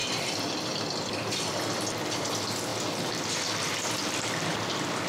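Marinated chicken pieces deep-frying in hot oil in a kadai: a steady sizzle as the pieces go into the oil.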